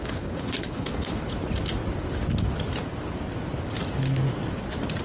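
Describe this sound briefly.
Scattered small clicks and scratches of fingers working at the CMOS coin battery, its wire and the plastic parts inside an opened laptop.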